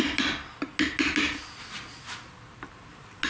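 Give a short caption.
Rapid clusters of sharp taps: a mallet driving a steel chisel to cut letters into Welsh slate, with short pauses between clusters.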